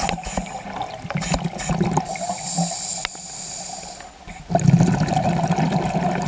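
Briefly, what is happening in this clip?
Scuba breathing heard underwater.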